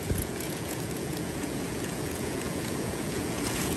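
Thin plastic bag rustling and crinkling as hands open it to take out a small fish, a steady hiss with one low thump a fraction of a second in.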